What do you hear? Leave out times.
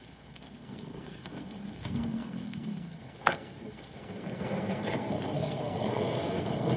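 Gaur calling.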